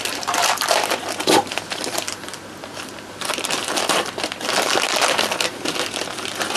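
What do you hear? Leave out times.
Plastic parts bag crinkling and rustling in irregular bursts as a new head gasket is unpacked by hand.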